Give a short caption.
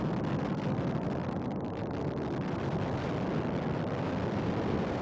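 Antares rocket's two AJ26 kerosene first-stage engines heard from the ground during ascent.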